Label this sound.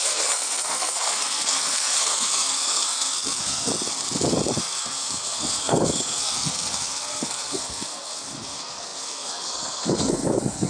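sparkler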